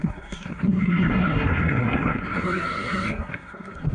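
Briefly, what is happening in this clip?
Scuba diver breathing through a regulator underwater, heard from close by.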